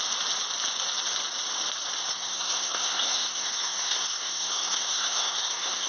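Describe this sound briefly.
Heavy rain falling steadily, with rainwater pouring off the roof edge.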